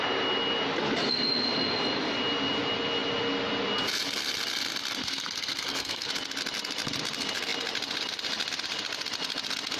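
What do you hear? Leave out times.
Automatic saddle-type MIG welding machine on a small pipe-nipple joint.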